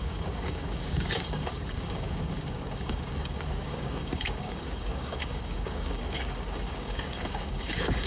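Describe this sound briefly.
Steady low rumble of a car heard from inside the cabin, with a few sharp clicks.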